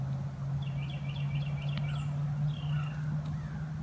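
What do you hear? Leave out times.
Songbirds calling over and over, short falling whistles and quick trills, over a steady low hum that drops in pitch a few times.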